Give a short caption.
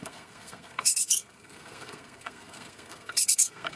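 A degu moving about its wire cage by the hay rack: steady rustling and pattering, with a handful of sharp clicks and taps spread through.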